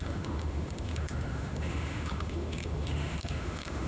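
Two kittens chewing dry kibble, with scattered small crunches, the sharpest about a second in, over a low steady background rumble.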